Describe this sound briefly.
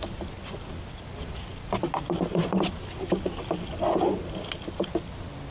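Leather straps being threaded through and pulled against metal buckles: scattered clicks of the buckles and rustling of the leather.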